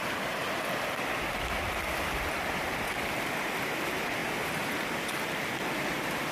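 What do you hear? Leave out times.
Shallow river running steadily over rocks, an even rushing of water with a few faint ticks.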